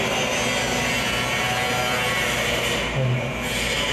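A steady electrical hum with hiss, and a short low voice sound a little after three seconds in.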